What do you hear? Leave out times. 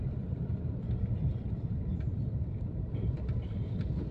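Steady engine and road rumble of a moving car, heard inside its cabin.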